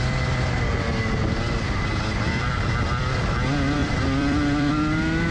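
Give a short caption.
Rotax Junior Max 125cc two-stroke single-cylinder kart engine, heard onboard, revving up out of corners and dropping back on braking, its pitch climbing and falling several times as it laps. A constant high whine runs underneath throughout.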